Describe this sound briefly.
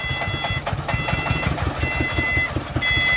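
Diesel engine of a loaded công nông (homemade three-wheeled dump truck) chugging steadily.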